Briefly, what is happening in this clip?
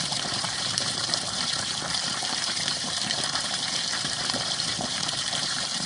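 A steady stream of water pouring from a plastic pipe and splashing onto rocks into a shallow muddy pool.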